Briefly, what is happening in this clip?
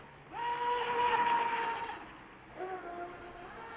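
Electric RC F1 outboard racing boat, its Leopard 3660 2550KV brushless motor on an outboard leg, making fast passes: a high whine with a hiss of spray.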